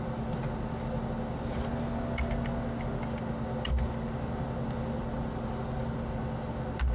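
A few scattered clicks of a computer keyboard and mouse, some in quick pairs, over a faint steady electrical hum.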